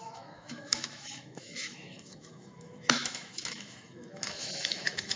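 Scattered clicks and snaps with light scraping as a thin metal pry rod levers a Micromax phone's plastic frame away from its circuit board; the sharpest snap comes a little past two and a half seconds in, followed by a quick run of smaller clicks.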